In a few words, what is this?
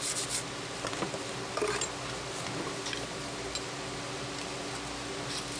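scrubbing brush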